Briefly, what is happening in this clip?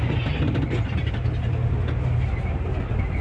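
Steady low rumble of a Volvo coach's engine and road noise heard from inside the cabin while driving.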